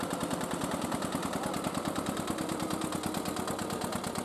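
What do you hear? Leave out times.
Small vintage diesel tractor engine running under load with a fast, steady chugging beat, as in a tractor pull.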